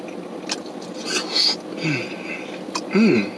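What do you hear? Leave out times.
A person chewing a mouthful of stuffed-crust pizza up close, with small wet clicks and smacks.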